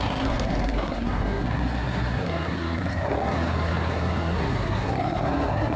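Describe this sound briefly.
ATV (quad bike) engine running as the quad is ridden along a muddy trail, a steady low rumble.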